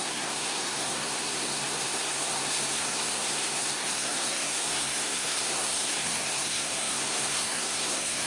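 Artificial waterfall, a wide sheet of water pouring from a ledge into a shallow pool, heard from up close as a loud, steady rush of splashing water.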